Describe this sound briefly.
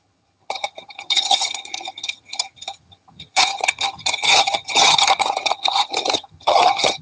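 Foil hockey card pack being torn open and crinkled by hand. Two bouts of crackling.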